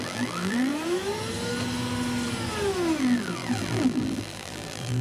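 The OX CNC machine's motors whine, their pitch rising to a peak about two seconds in and falling back again. Near the end a low hum drops in pitch as the machine winds down and powers off.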